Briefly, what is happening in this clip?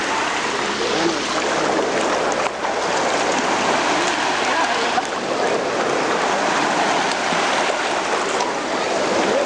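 Loud, steady rush of shallow water pouring over rocks and splashing around people lying in the flow.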